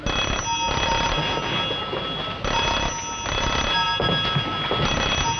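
Telephone bell ringing in three long bursts, each over a second, with short pauses between.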